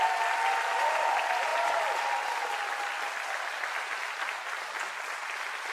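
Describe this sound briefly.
Audience applauding and cheering after a live percussion-ensemble performance.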